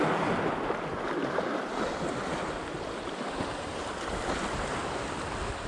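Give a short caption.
Small sea waves surging and washing over shoreline rocks, rising and falling in swells, with wind buffeting the microphone.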